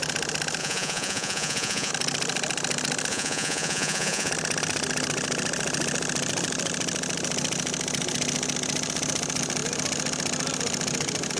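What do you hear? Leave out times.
Small model flame-eater (vacuum) engine running with a fast, steady mechanical clatter, with small hot-air (Stirling) engines running alongside.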